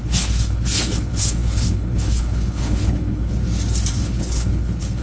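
Artificial floral picks and greenery stems rustling and clicking as they are handled and sorted on a craft table: short, irregular rustles, over a low steady hum.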